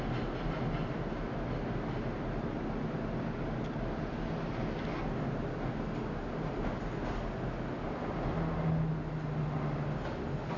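Interior of a 1948 St. Louis PCC electric streetcar running along the track: a steady rumble of wheels on rail and car body. A low electric hum grows louder about three-quarters of the way through.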